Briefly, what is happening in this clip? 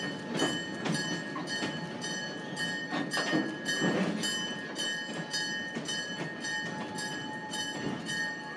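Train running on the track.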